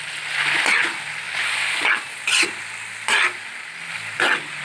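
Metal spatula scraping and knocking against a wok about five times as banana blossom and longganisa are stirred, over a steady sizzle of the sauté.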